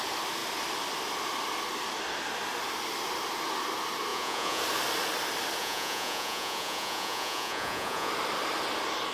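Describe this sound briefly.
Handheld hair dryer running steadily, blowing air through its nozzle onto a section of wet hair held taut.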